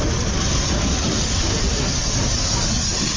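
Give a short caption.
Steam locomotive moving slowly beneath, a steady hiss of steam over a low rumble of the engine and wheels.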